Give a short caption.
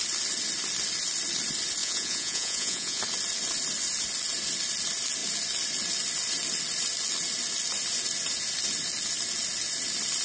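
Burger patty sizzling in a frying pan over the steady hiss of a lit Coleman Dual Fuel 424 camp stove burner.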